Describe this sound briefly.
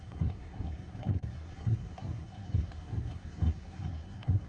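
Heavy thunderstorm rain and runoff.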